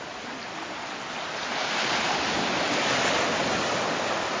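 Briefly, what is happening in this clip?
Small sea waves breaking and washing up a beach.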